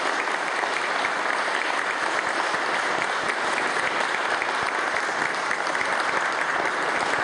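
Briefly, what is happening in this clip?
Audience applauding.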